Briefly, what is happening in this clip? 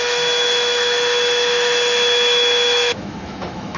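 TINTON LIFE VC812 cordless vacuum's motor whining as it spins up and runs at a steady high pitch. It cuts out and restarts a couple of times, with a few sharp clicks in the gaps.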